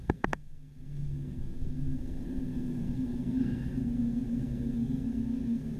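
A low, steady mechanical hum and rumble that grows louder about two seconds in, preceded by three quick clicks near the start.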